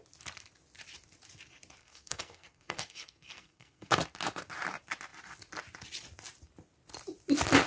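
Kittens clawing and scrambling on the mesh and fabric walls of a soft-sided pet playpen: irregular scratching and rustling, busiest about seven and a half seconds in.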